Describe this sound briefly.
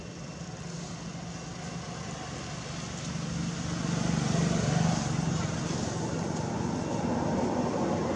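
Outdoor background of people's voices and passing motor traffic.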